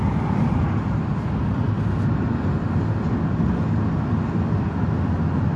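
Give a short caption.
Steady road and engine noise heard inside the cab of a vehicle driving at motorway speed, a low rumble that holds even throughout.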